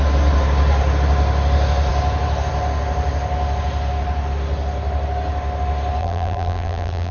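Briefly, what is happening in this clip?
A JNR Class DE10 diesel-hydraulic locomotive hauling open sightseeing cars. Its diesel engine drones low and steady with the running noise of the train on the rails, fading slowly as the train moves away.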